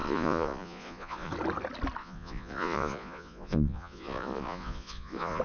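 Kayak paddle strokes dipping and splashing through pond water, a swish every second or two, with one sharp low thump about three and a half seconds in.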